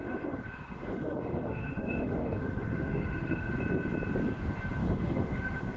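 Railroad crossing bells ringing steadily over the heavy rumble of a passing train, which swells from about half a second in.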